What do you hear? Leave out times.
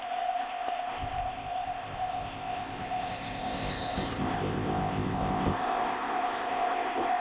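Japanese level-crossing bell ringing in a steady, evenly repeating pulse while a two-car KiHa 40 diesel railcar train passes over the crossing.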